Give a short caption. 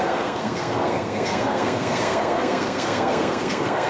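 A train passing close by at speed, its wheels clicking rhythmically over the rail joints.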